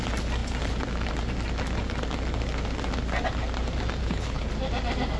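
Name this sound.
goat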